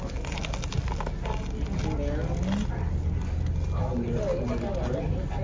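Biting into and chewing a toasted baguette sandwich, with short crunches from the crust early on, over a steady low room hum and faint voices.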